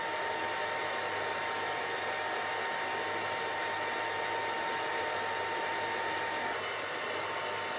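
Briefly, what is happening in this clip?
Steady white noise.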